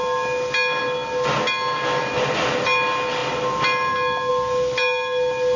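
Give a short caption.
Pere Marquette 1225, a 2-8-4 Berkshire steam locomotive, hissing steam over a steady ringing tone.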